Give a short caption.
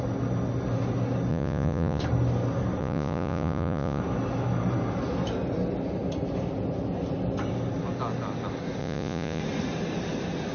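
Automated boat loader conveyor machinery running: a steady low hum with a few sharp clicks.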